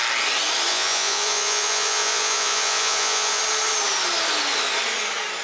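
Corded Craftsman circular saw with a 10-amp motor switched on: its whine rises as the blade spins up over about a second and a half and runs steady. About four seconds in it is switched off and winds down with falling pitch. It is running on inverter power from a 12 V lithium battery and starts without trouble.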